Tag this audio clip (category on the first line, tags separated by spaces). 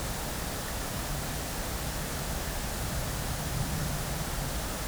Soundscapes > Nature
natural-soundscape Dendrophone artistic-intervention sound-installation weather-data soundscape data-to-sound field-recording modified-soundscape nature alice-holt-forest raspberry-pi phenological-recording